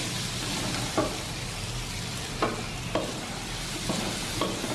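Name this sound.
wok frying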